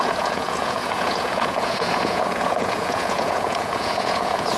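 Large off-road tyres of a Mercedes-Benz EQC 4x4² electric SUV rolling slowly over loose gravel: irregular crunches and small clicks of stones under the tread.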